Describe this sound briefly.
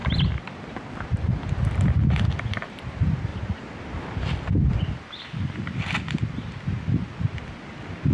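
Irregular low rustles and soft thuds of movement close to the microphone in dry bush, with a few sharp clicks and a few faint, brief bird chirps.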